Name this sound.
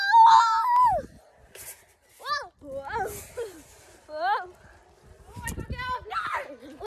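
child's voice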